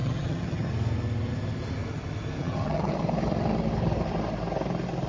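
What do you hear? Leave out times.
A helicopter and a small propeller plane flying past together, their engine sound falling in pitch as they pass.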